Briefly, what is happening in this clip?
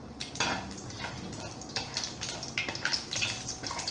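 Cumin, mustard seeds and urad dal starting to sizzle and crackle in hot oil in a wok, stirred with a spatula: a tempering coming up to heat.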